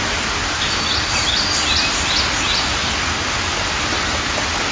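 Band sawmill running and cutting through a log: a steady noise over a low hum. A few short bird chirps come about a second in.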